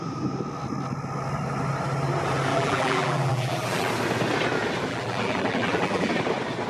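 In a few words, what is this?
diesel train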